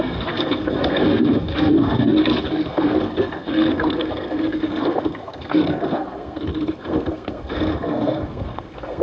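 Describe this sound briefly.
Water gurgling and splashing along a canoe's hull as it moves through the water, with many irregular knocks.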